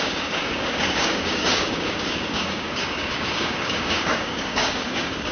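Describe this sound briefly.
Freight train of bogie tank wagons rolling past at close range: a steady rumble of steel wheels on rail, with repeated clicking as the wheelsets cross the rail joints.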